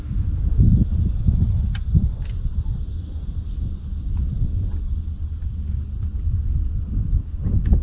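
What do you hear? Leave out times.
Wind buffeting the microphone on open water, a steady low rumble that swells and eases.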